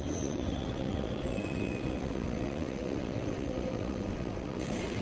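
Train running with a steady rumbling noise, and a brief hiss about four and a half seconds in.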